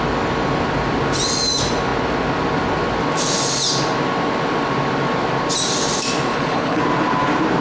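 Robot arm's servo motors whining in three short high-pitched bursts of about half a second each as the joints move, over a steady background hum.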